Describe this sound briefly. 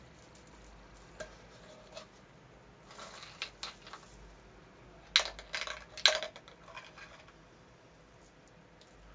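A small glass bottle handled in a cloth towel: soft fabric rustling.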